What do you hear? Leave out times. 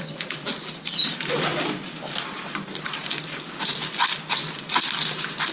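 Racing pigeons moving about: scattered sharp taps and pattering with brief wing flutters, and a few short high squeaky chirps.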